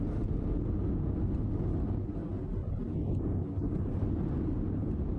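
Citroën C3 driving, heard from inside the cabin: a loud, steady rumble of engine and road noise.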